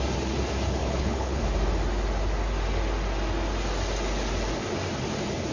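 Ocean surf breaking and washing up a sandy beach as a steady rush of noise. A low sustained hum runs underneath; it drops in pitch about one and a half seconds in and fades out about four and a half seconds in.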